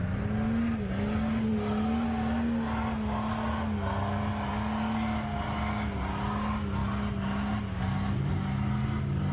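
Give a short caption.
Swapped-in LS6 V8 in a Nissan Patrol revving hard.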